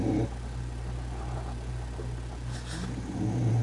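A pet snoring, with louder breaths near the start and near the end, over a low steady hum.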